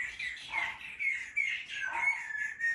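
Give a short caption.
Songbird singing.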